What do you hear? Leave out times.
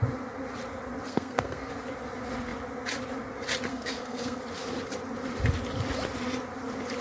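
Many bees buzzing in a faint, steady hum as they forage on flowering coffee blossoms, with scattered brief clicks.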